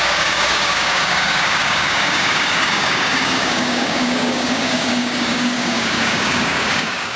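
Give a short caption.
V/Line N class diesel locomotive sounding its multi-note horn as it approaches.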